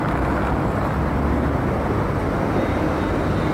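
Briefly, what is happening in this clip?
Steady low rumble of distant road traffic, an even city hum with no single vehicle standing out.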